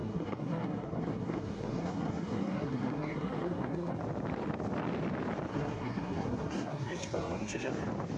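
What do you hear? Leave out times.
Wind on the microphone: a steady, loud low noise, with brief dips.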